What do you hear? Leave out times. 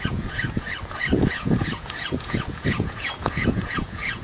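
Fishing reel being cranked in a steady retrieve.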